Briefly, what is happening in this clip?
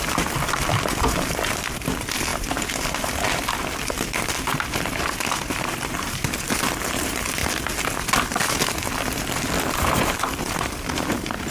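Blocks of gym chalk, plain and dyed, being crushed and crumbled in a dense, unbroken run of dry crunches and crackles, sped up to double speed.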